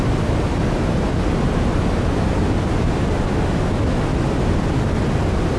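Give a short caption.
A steady, even hiss that never changes in level, with no engine note or separate events in it.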